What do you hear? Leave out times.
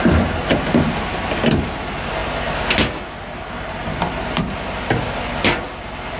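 A truck engine running steadily, with many sharp knocks and bangs scattered over it.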